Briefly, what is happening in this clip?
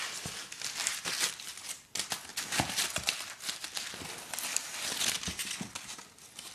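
A torn-out piece of paper crinkling and rustling in repeated bursts as a kitten pounces on it and bats it about, with short pauses between bursts and a few soft knocks.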